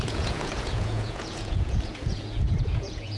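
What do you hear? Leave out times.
A flock of pigeons cooing.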